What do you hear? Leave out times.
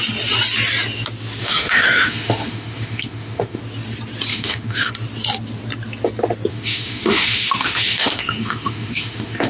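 Eating yogurt from a plastic cup with a metal spoon: irregular light clicks and scrapes of the spoon against the cup, mixed with close mouth sounds of eating.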